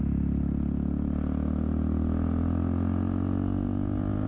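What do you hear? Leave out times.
A KTM RC 390's single-cylinder engine running under way, its revs slowly rising and easing.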